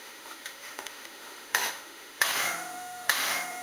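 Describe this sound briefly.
A hammer striking a steel breaker bar on an engine's crankshaft pulley bolt.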